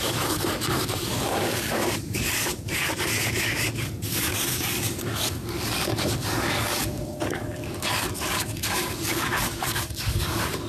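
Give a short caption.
Wet scrubbing and rubbing on a scooter's soapy plastic body panels during a hand wash, in irregular strokes.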